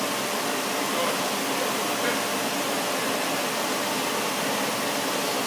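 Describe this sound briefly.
Laser engraving machine running: a steady, fan-like hum with several held tones.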